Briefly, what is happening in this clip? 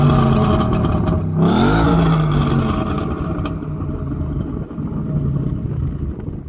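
Ford Mustang GT's 5.0-litre V8 through its stock exhaust, idling high and steady right after a cold start.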